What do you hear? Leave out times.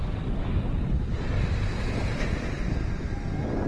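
Wind buffeting the microphone over breaking surf.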